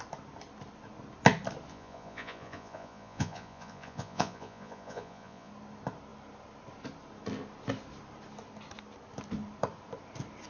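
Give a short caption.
Plastic K'nex construction pieces clicking and tapping as they are handled and snapped together: faint, irregular clicks, a few of them sharper.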